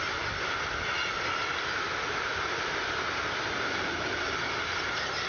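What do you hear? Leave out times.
A long freight train of hopper wagons passing close by, its wheels rumbling and clattering on the rails with a steady high squeal that drifts slightly lower.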